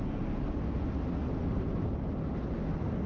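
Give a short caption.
MV-22 Osprey tiltrotor's engines and proprotors running as a loud, steady rumble.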